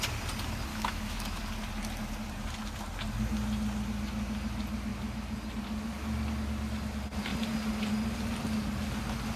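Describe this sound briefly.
1979 Pontiac Trans Am 10th Anniversary's V8 idling steadily.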